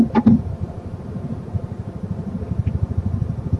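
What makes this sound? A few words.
nest box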